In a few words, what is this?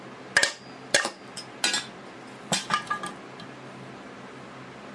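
hammer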